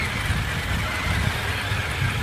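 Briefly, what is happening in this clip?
Electric motor and gears of a scale RC rock crawler whining under the onboard camera. The high whine rises and falls in pitch as the throttle changes, over a rough rumble from the drivetrain and tyres on dirt.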